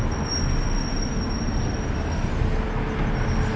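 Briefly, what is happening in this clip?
Steady low rumble of road traffic and vehicle engines, with a faint thin high whine above it.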